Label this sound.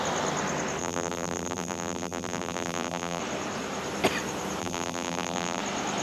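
insects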